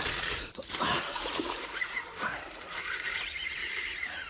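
A hooked fish, which the angler takes for an ox-eye herring, jumping and thrashing at the water surface on the line, throwing up splashes. The loudest splash comes about a second in.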